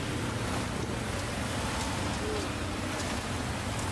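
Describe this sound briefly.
Steady low rumble of street traffic and running engines, with faint voices in the background.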